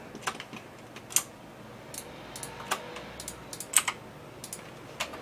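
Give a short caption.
Computer keyboard keys clicking in scattered, irregular strokes.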